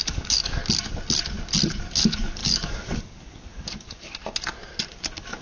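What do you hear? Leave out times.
Ratchet wrench clicking in runs of quick, even clicks with pauses between, as a bolt holding the distributor's earth cable to the engine block is tightened.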